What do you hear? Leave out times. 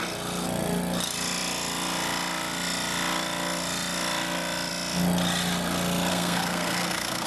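Mastercraft scroll saw started with a click, its reciprocating blade running steadily and cutting a corner notch out of a 1x2 wood board.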